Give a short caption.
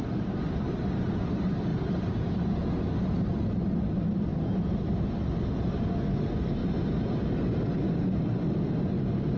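Automatic tunnel car wash heard from inside the car.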